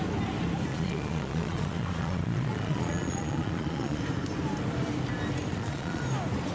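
Busy street ambience: a steady low traffic rumble with people talking nearby.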